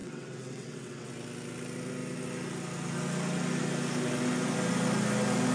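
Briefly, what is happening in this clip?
Scag V-Ride stand-on commercial mower's 30 hp engine running steadily with the blades cutting grass.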